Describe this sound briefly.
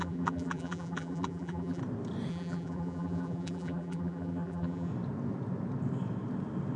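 Steady road and engine noise inside a moving car's cabin.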